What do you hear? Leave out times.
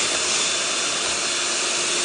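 Electric hand mixer running steadily, its two beaters whirring through thick cheese-tart batter in a bowl.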